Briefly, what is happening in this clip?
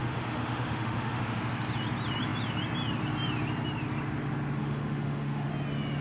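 A motor engine running steadily.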